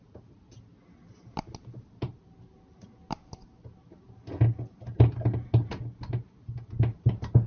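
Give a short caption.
Steel hammer head and a loose wooden wedge being handled on a wooden hammer handle: scattered light clicks and knocks.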